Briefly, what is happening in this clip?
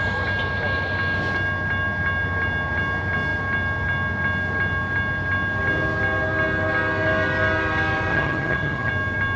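CSX diesel freight locomotive's air horn sounding four blasts, the third shorter than the others, in the long-long-short-long grade crossing signal. Under the horn, the low rumble of the locomotive and its train grows louder as it draws near.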